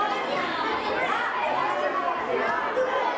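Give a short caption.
A hall full of children chattering at once, a steady din of many overlapping voices.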